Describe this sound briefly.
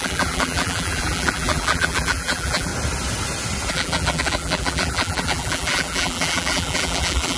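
Air carbon arc gouging on structural steel: a loud steady hiss of compressed air with the arc crackling fast and irregularly as the carbon electrode gouges out a column connection for removal.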